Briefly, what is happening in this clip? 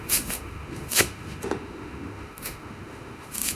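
Thick orange peel torn away by hand: a series of short, irregular rips and snaps as the rind comes off in pieces.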